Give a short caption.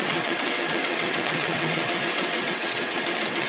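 Metal lathe running steadily, its spinning chuck turning a gear blank against the cutting tool, with a steady machine hum.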